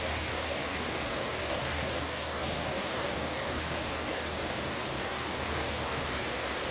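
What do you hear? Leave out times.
Steady room noise of an indoor pool hall: an even hiss over a low machine hum.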